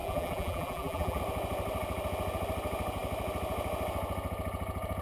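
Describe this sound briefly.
An off-road vehicle's engine idling steadily while the vehicle stands still.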